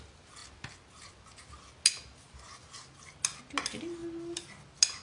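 Sharp clicks and taps of a metal cookie cutter and baking sheet as sugar-cookie dough is cut and handled, with two louder clinks, about two seconds in and near the end.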